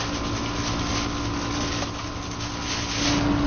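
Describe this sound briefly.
Plastic bags and kraft paper rustling and crinkling in irregular bursts as bagged plants are lifted out of a cardboard box.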